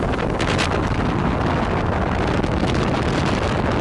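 Steady wind buffeting the microphone on a rigid inflatable boat running at speed, mixed with the rush of water from its wake and the Evinrude 130 outboard motor.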